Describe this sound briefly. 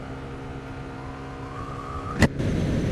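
Scooter engine pulling away.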